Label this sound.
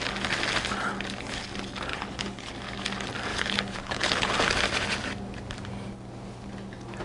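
plastic bag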